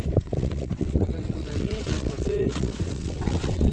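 Indistinct voices in short snatches over a steady low rumble of wind on the microphone, with a couple of knocks as grocery bags are handled in a car boot.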